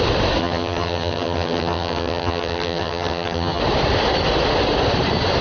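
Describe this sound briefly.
Steady rushing noise of wind and water, even throughout, with no separate events.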